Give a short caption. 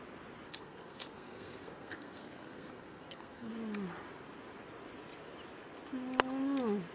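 Crickets chirring in a steady high drone.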